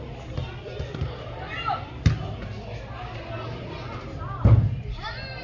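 Several thuds of an indoor soccer ball being kicked and striking the arena's boards, the loudest about four and a half seconds in, over children's shouts and spectators' voices in a large hall.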